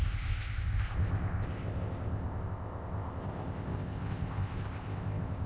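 Deep, steady rumble with a hiss above it, like the long roll of an explosion.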